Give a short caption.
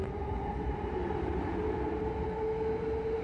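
Electric commuter train heard from inside the carriage, its traction motors whining in several tones that rise steadily in pitch as the train accelerates. Wheel and rail rumble grows louder with the speed.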